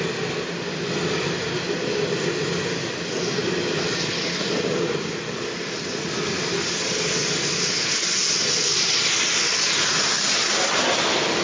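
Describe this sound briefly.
Steam locomotive 5917 approaching and passing close beside the line.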